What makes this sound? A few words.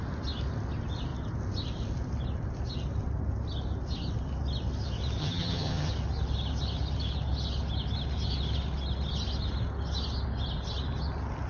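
bird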